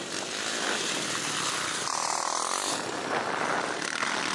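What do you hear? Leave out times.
Several motocross dirt bike engines running hard around a dirt track, the revs rising and falling as the bikes accelerate and back off.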